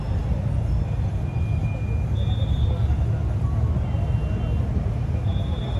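Busy street and crowd ambience: a steady low rumble of traffic and motorcycles under the indistinct chatter of many people, with a few faint short high tones.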